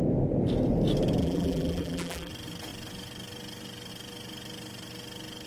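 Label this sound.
gong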